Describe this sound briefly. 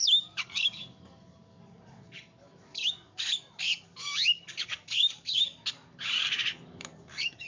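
Javan myna singing a fast, varied run of squawks, clicks and whistles.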